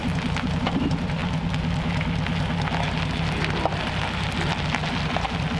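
1939 Ford coupe's engine idling steadily through its newly built small-pipe dual exhaust, with a low, even burble.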